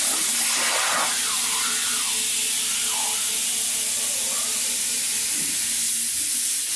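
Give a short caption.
CNC plasma cutter's torch hissing steadily while it works 3/16-inch steel plate over a water table.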